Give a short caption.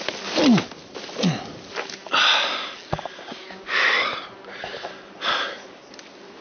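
Flies buzzing close around the microphone.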